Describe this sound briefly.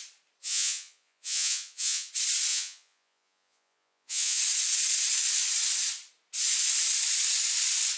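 Gravity-feed compressed-air spray gun spraying primer in test passes onto paper. Its hiss comes in about five short trigger pulls.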